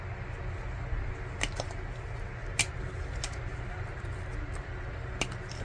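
Scissors snipping thin wire strands of an audio cable: about four short, sharp snips spread over a few seconds, over a low background hum.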